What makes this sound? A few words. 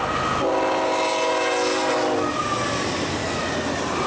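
train horn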